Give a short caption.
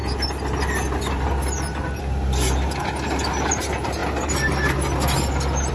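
A D30P bulldozer's diesel engine working steadily under load, with high squeaks and clanks from its tracks.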